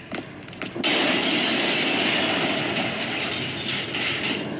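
A large explosion about a second in: a sudden loud blast, then a long rushing of flames from a burning fireball that slowly dies down. A few faint ticks come before it.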